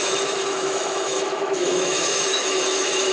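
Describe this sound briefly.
SC2 mini lathe running under load as a parting-off tool is hand-fed into a 28 mm aluminium rod: a steady motor and spindle tone with a higher steady tone over the scraping hiss of the cut.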